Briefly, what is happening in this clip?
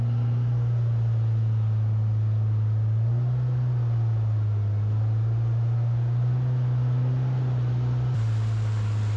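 Side-by-side UTV engine running at low, fairly steady speed while driving a trail.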